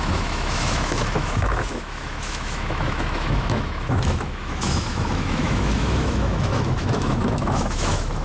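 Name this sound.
garbage truck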